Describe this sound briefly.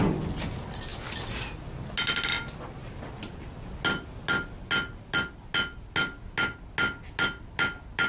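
Blacksmith's hammer striking red-hot steel on an anvil.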